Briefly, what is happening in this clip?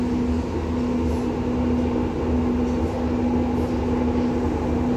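Palembang LRT light-rail car running, heard from inside the cabin: a steady rumble with a constant droning hum.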